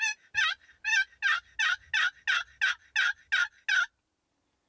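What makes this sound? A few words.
turkey call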